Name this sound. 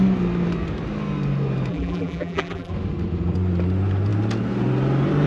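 car engine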